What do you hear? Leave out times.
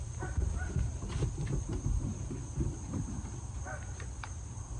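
Steady high drone of insects.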